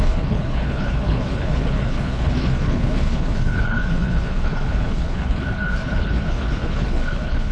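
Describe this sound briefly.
Subway train running into a station.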